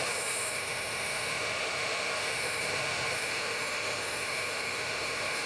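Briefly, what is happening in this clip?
Bench grinder running steadily while a small wet nagasui agate cabochon is held against its spinning wheel: a constant motor hum under the rubbing hiss of stone on the wheel as the cabochon is ground to shape.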